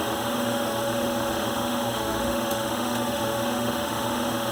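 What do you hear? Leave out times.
Steady electrical hum holding several fixed tones over a light background hiss, with a couple of faint clicks.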